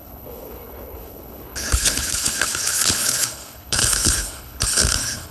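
MIG welder arc crackling and sputtering on thin automotive sheet metal, tacking a small steel patch in place. There are three short bursts: one lasting about a second and a half starting one and a half seconds in, then two shorter ones.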